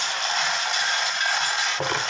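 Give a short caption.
Hand chain hoist (chain block) being worked by hand to lift a differential assembly.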